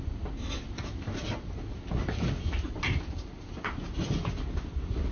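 Two cats play-fighting on a blanket-covered bed: irregular scuffling, rustling and soft thumps of paws and bodies on the fabric.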